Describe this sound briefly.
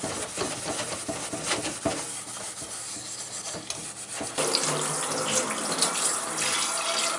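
Hand scrubbing inside an aluminium yukihira pan in water in a stainless steel sink.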